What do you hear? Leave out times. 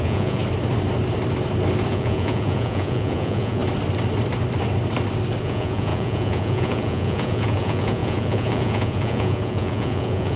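Diesel locomotive running along the line, heard from its cab: a steady low engine drone under an even rushing noise of the wheels on the rails.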